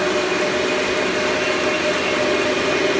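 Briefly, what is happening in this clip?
Steady machine noise: an even hiss with a few constant humming tones.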